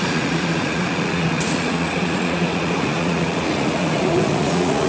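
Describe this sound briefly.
Tokyo Metro Ginza Line subway train running, with steady rumbling noise from the wheels and track.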